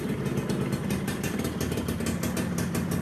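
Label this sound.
motorcycle engine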